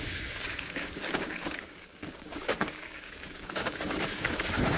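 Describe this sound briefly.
Electric mountain bike riding over a rough, loose slag trail: tyres crunching, the bike knocking and rattling over bumps, with wind rumbling on the handlebar-mounted microphone.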